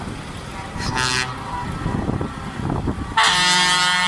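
Trucks driving past with traffic noise, a short truck horn toot about a second in, and a long steady horn blast starting about three and a half seconds in.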